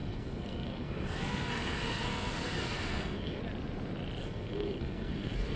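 Four-motor radio-controlled airboat's fan propellers whirring up about a second in and running at speed for about two seconds, a whine that rises and then holds as the boat pulls away across the water, over a steady low rumble.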